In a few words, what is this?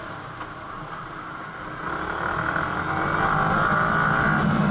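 motorcycle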